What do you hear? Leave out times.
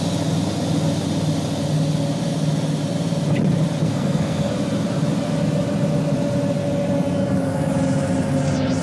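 Propeller aircraft's engines running at idle inside the cabin during the landing rollout, a steady drone whose pitch sinks slightly as the plane slows.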